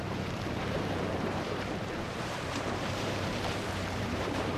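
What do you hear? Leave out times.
Single Mercury 150 outboard running under way on a Pro-Line boat through rough, breaking inlet waves, with a steady low engine tone under loud rushing spray, water against the hull and wind buffeting the microphone.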